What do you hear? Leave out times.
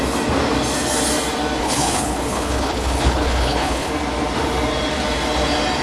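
Freight train of autorack cars rolling past close by.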